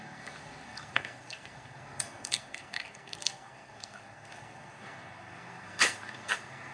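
Lychee shells crackling and snapping as they are peeled by hand, heard as a string of short clicks, then mouth sounds of biting and eating a lychee, with two louder sharp clicks near the end.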